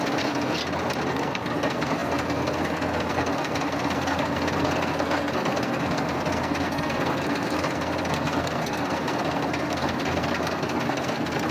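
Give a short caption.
Borewell drilling rig running steadily and loudly.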